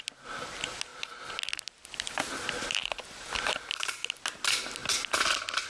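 Irregular sharp clicks and crackles, several a second, from the camera being handled and moved.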